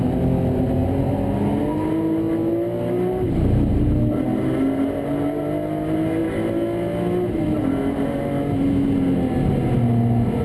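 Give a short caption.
BMW E36 M3 race car's straight-six engine at racing speed, heard from inside the cabin. Its pitch climbs steadily.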